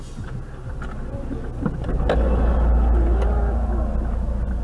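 Low rumble of vehicle noise heard from inside a stopped car, growing louder about one and a half seconds in, with two sharp knocks around that point.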